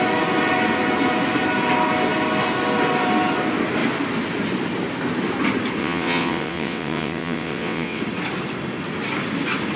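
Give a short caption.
Union Pacific freight train passing at close range, its cars' wheels rumbling and clacking on the rails with a few sharp clanks.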